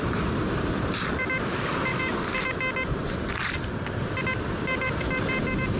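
XP Deus 2 metal detector sounding groups of short, steady-pitched beeps as its coil is swept back and forth over a buried target. The repeated, consistent tone is the solid non-iron target signal that reads around 61. Under it runs a steady wash of surf and wind.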